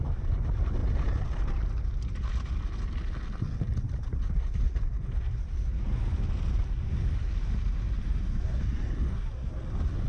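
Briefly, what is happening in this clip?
Loud, steady wind buffeting on a helmet camera's microphone during a fast mountain-bike descent down a snow slope.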